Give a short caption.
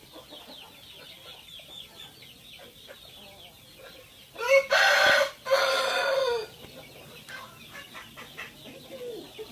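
Dong Tao rooster crowing.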